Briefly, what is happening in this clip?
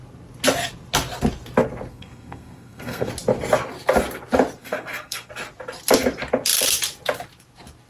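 Wooden model-kit parts being handled: an irregular run of light clicks and knocks as the pieces are turned and set down.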